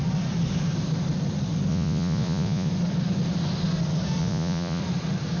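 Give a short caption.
Marine One, a Sikorsky VH-3D Sea King helicopter, running on the ground with its turbine engines going: a steady high whine over a constant low drone.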